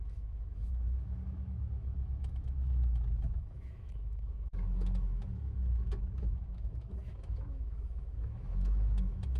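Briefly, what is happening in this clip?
Troller 4x4's diesel engine heard from inside the cab, a low rumble that swells and eases several times with bursts of throttle as the vehicle is manoeuvred to turn around on a dirt track, with scattered clicks and knocks.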